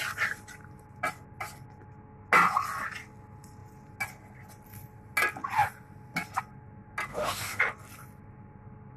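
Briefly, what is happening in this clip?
Slotted spatula scraping and knocking against the pot while stirring a chicken curry, in irregular strokes with a few longer scrapes, over a faint steady hum.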